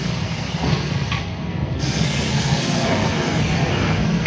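Steady mechanical hum with a hiss from a tyre-changing machine as a motorcycle wheel and tyre are worked at it.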